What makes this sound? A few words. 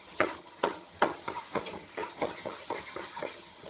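stirring spatula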